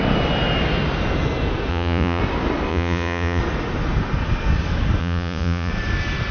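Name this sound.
jet airliner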